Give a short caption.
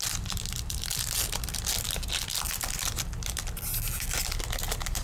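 Foil wrapper of a 2021 Topps Stadium Club baseball card pack crinkling and tearing as it is ripped open and pulled apart by hand.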